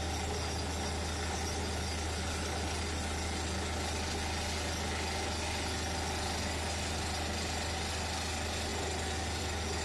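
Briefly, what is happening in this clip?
Truck-mounted DTH (down-the-hole hammer) drilling rig running while drilling: a loud, steady machine noise with a deep hum underneath, as compressed air blows dust and cuttings up out of the borehole.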